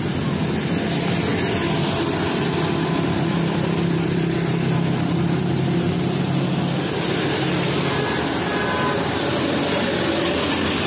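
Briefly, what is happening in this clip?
Road traffic in the rain: motorcycle and car engines passing, with the steady hiss of rain and tyres on wet tarmac.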